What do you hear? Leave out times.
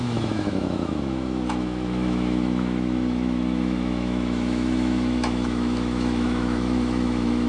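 Kawasaki ZX-25R's 250 cc inline-four engine revving.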